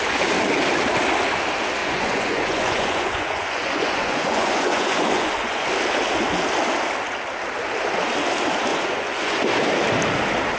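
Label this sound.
waves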